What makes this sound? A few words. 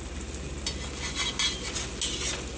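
deep frying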